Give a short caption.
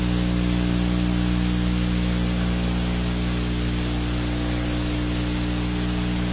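Steady electrical mains hum with a faint hiss and a thin, steady high whine, with nothing else on the track.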